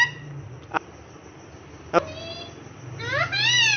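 Rose-ringed parakeet mimicking a cat's meow: a meow right at the start, a short note with a click a little past two seconds in, and a longer rising-then-falling meow near the end.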